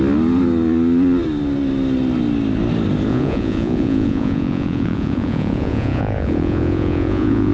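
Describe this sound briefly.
Motocross dirt-bike engines racing on a track, revving up and falling off over and over as the riders work through the gears, with more than one bike heard at times.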